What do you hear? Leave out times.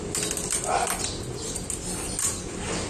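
Rubber tyre-sticker lettering being peeled off a tyre sidewall by hand.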